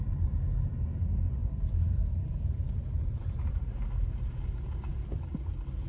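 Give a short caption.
Car engine and road rumble heard from inside the cabin while driving slowly.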